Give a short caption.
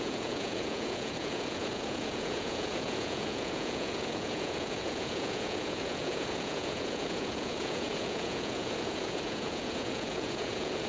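Steady wind rush on the on-board microphone of a Yamaha FZ6-R motorcycle riding at road speed, with its engine running underneath.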